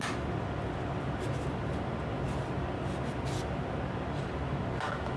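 Plastic flip lid of a Mi True Wireless Earphones 2C charging case snapping shut with a sharp click, then a light knock about five seconds later as the case is set down on a table, over a steady background hum.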